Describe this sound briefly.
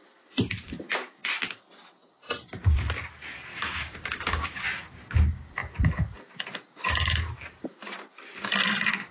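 Handling noise: irregular clicks and taps with a few short rustles as a small plastic mini fan and its packaging are handled.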